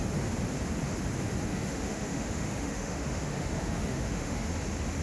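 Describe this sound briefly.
Multnomah Falls: a steady rush of falling water plunging into its pool, even and unbroken.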